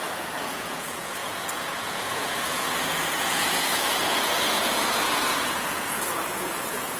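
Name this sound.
traffic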